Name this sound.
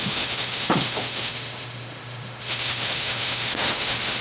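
cat toy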